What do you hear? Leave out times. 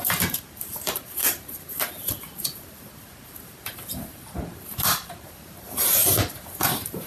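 Sliding-blade paper trimmer cutting a photo: scattered sharp clicks.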